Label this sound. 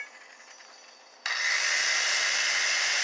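hammer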